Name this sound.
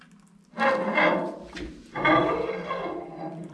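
axle shaft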